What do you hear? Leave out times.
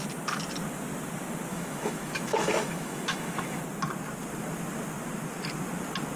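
Light, irregular clicks and ticks of hands and small tools working on a motorcycle's open clutch, the parts and bolts of the Royal Enfield Himalayan clutch knocking together.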